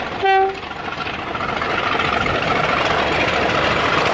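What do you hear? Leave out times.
British heritage diesel-electric locomotive hauling passenger coaches, its engine growing louder as it approaches and passes.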